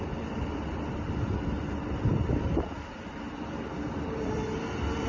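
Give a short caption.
Bobcat 5610 Toolcat's Kubota diesel engine running as the machine drives and turns.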